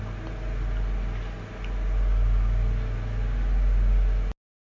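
A steady low machine hum, with no voice over it, that cuts off abruptly about four and a half seconds in.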